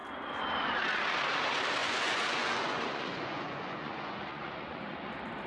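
Formation of Northrop F-5E Tiger II jets flying past. Their jet noise swells about half a second in, is loudest for a couple of seconds, then eases off a little, with a faint high whine falling in pitch as it comes in.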